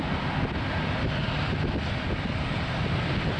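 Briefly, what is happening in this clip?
Union Pacific, Norfolk Southern and BNSF diesel locomotives approaching at the head of a freight train, engines working under load with a steady low rumble. Wind buffets the microphone.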